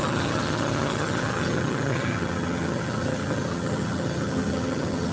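Lawn mower engine running steadily, a constant droning hum.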